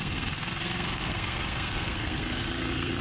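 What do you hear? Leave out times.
Tohatsu 6 hp four-stroke outboard running in gear.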